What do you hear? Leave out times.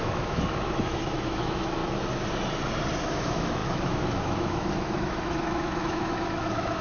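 Honda Acty kei truck engine idling steadily.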